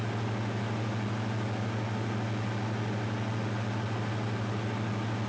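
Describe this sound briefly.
Cessna 172 diesel engine and propeller droning steadily at cruise power in flight, a constant low hum with no change in pitch.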